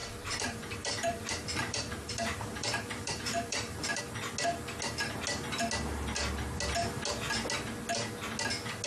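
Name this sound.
clock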